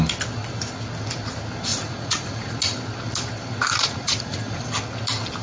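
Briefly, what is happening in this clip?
Close-up eating sounds.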